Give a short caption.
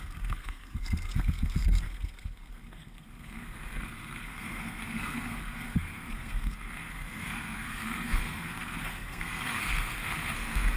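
A 2011 Specialized Big Hit downhill mountain bike running fast down a loose gravel and rock track: wind rushing over the helmet-camera microphone, tyres crunching, and the bike rattling and thumping over hits.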